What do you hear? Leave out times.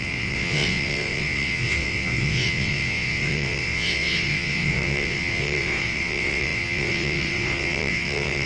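Crickets trilling in a steady night chorus, a continuous high-pitched drone, over a soft low rustle.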